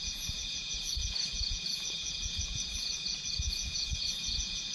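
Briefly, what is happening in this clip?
Steady night chorus of crickets and other insects, several layers of high pulsing trills, under irregular low thumps and rumbles.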